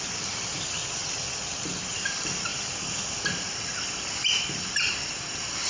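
Marker pen writing on a whiteboard: faint scratching strokes over a low room hiss, with two short, sharp squeaks of the marker tip later on.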